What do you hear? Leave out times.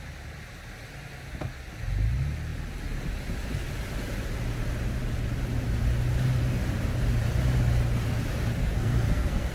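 Toyota FJ Cruiser's V6 engine running at low speed.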